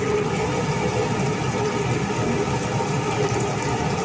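Chicken pieces cooking in vinegar, soy sauce and oil in a pot on a gas stove: a steady simmering sizzle.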